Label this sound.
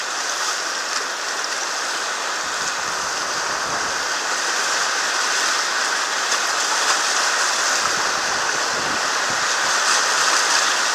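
river rapid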